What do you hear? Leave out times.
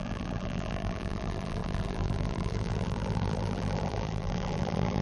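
Boeing AH-64 Apache attack helicopter hovering low to land, its main rotor and twin turboshaft engines running with a steady low drone that swells louder a few times.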